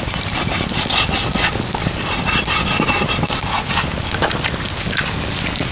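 Sparse light taps and knocks of a cleaver on a wooden chopping board as raw chicken legs are scored, over a faint steady hiss.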